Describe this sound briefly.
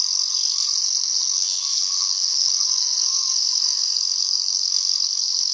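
Male Ezo cicada (Lyristes japonicus) singing: one continuous, steady, high-pitched buzzing drone that does not break.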